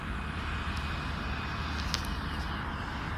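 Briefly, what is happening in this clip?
Distant road traffic heard from high above: a steady, even rumble and hiss.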